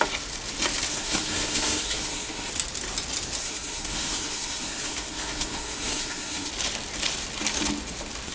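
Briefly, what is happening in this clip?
Gerbils scrabbling and scurrying over wood shavings in a plastic tank: a steady patter of small scratches and rustles. A few short low-pitched sounds come in the background.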